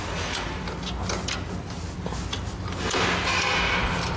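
Ratchet socket spanner clicking in short, irregular runs as a bolt on the trailer jockey wheel mounting bracket is turned, with a sharper metal clack about three seconds in.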